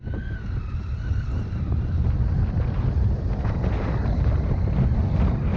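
Triumph Tiger 800's three-cylinder engine running as the motorcycle rides a gravel track, with heavy wind buffeting on the microphone over it. Scattered short clicks and knocks come from the bike moving over the rough surface.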